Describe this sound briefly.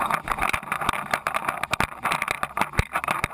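Jet ski running at speed over choppy water: a dense rush of wind and spray with rapid, irregular slaps of the hull on the waves, and the engine's note faintly rising and falling underneath.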